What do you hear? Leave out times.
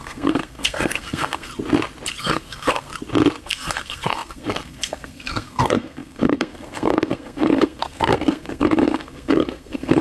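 Hard clear ice being bitten and chewed close to a clip-on microphone.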